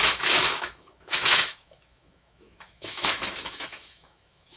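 Rustling and crinkling of handled items, in four short bursts with quiet gaps, the second about a second and a half in the loudest.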